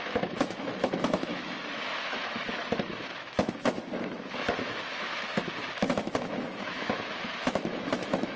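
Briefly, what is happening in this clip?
Aerial firework display: shells bursting in rapid, overlapping bangs over continuous crackle.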